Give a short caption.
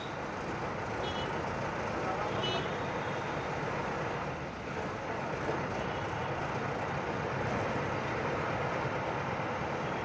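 Ride noise inside an Ashok Leyland Stag minibus moving slowly in traffic: the bus's diesel engine running and road noise.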